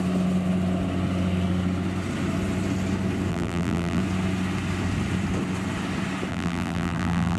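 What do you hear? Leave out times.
Kubota rice combine harvester's diesel engine running steadily with a constant low hum while it cuts and threshes rice.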